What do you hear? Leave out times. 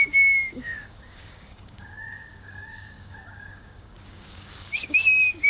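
A person whistling a tune.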